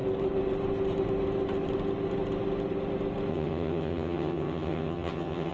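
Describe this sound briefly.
Goggomobil's air-cooled two-stroke twin engine running at a steady cruise, heard from inside the small car's cabin together with road noise.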